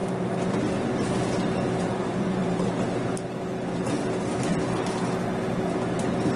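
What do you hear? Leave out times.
Interior sound of a 2007 Scania K270 bus on the move: its five-cylinder diesel engine running under way with a steady whine, and small rattles and clicks from the body.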